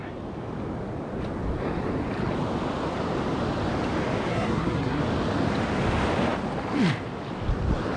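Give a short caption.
Ocean surf washing through the shallows around a wader's legs: a steady rushing of breaking water and foam.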